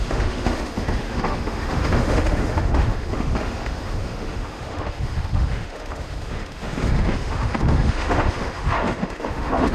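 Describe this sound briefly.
Mountain bike descending a dirt trail at speed: wind buffeting the microphone, with tyre noise and the bike rattling over rough ground in quick clicks and knocks.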